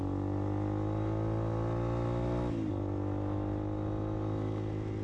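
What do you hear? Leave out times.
Motorcycle engine heard from the rider's seat.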